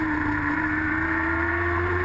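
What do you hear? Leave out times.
Racing sidecar outfit's engine running hard at high revs, with brief blips as it changes gear.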